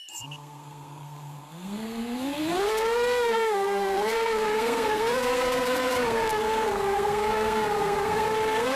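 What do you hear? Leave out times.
Brushless motors and propellers of an Armattan F1-4B racing quadcopter on Cobra 2204 2300KV motors, recorded on board.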